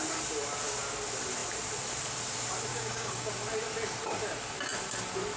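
A spatula stirring thin coconut-milk sauce in a pan over a steady hiss, with a few sharp clinks of the spatula against the pan about three and a half to four and a half seconds in.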